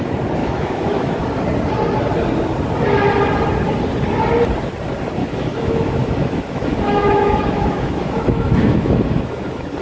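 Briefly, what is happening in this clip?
Metro train sound carrying through an underground station: a steady rumble with short pitched tones now and then.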